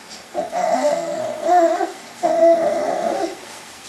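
A baby babbling: two drawn-out, high-pitched vocal sounds, one about half a second in and one in the second half.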